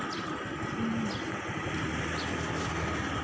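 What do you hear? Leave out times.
Motorcycle engine running steadily under way, heard from the bike, with the noise of street traffic around it.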